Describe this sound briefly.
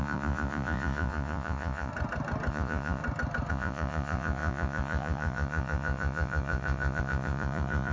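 Kubota RT120 Di walking tractor's single-cylinder diesel engine chugging steadily under load as it drives the tractor out of deep mud.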